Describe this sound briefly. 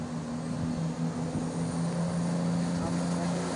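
Class 168 Clubman diesel multiple unit departing under power.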